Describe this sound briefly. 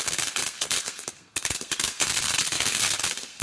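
Black Cat "The Rock" ground fountain firework firing: dense, continuous crackling.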